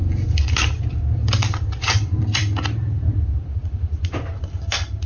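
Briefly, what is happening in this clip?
Hands handling sticker sheets: sharp crackles and clicks of paper backing being peeled and bent, and fingertips pressing stickers onto a MacBook Air's aluminium lid.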